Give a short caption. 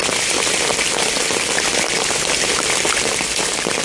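Steady rain, a dense patter of drops with a few louder, sharper drop hits.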